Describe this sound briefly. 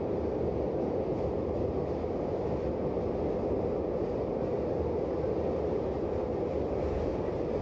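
Kazan Metro 81-553.3 train running between stations through a tunnel, heard from inside the car at the doors. It is a loud, steady noise from the wheels and running gear, level throughout with no braking or stops.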